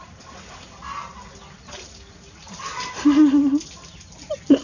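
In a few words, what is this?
animal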